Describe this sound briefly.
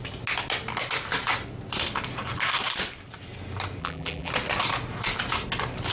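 Plastic shell of a 3.5-inch floppy disk being pried and snapped apart by hand: a run of sharp clicks and cracks.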